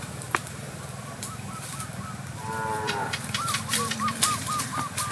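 An animal lets out one drawn-out call about halfway through, followed by a quick run of about six short, higher calls. Sharp clicks and crackles from the wood fire roasting the fish are scattered throughout.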